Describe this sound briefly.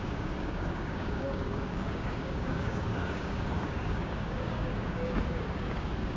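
City street traffic with passers-by talking.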